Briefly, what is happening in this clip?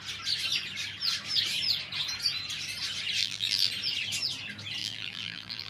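A group of budgerigars chattering noisily: a dense, continuous stream of short warbling chirps.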